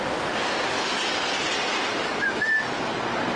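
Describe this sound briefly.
Street traffic on a wet road: a steady hiss of tyres and engines.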